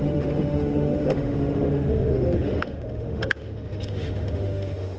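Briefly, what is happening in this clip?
Ski-Doo snowmobile engine running at a steady trail-cruising pace under the rider, its pitch holding almost level with small rises and dips.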